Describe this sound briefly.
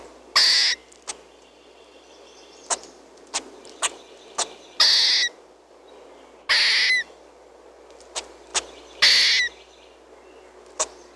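Squirrel calls.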